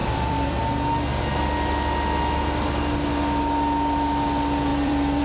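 Autocar/Heil front-loader garbage truck's engine and hydraulics running while the packer blade cycles through the hopper, a steady low rumble with a steady whine held over it.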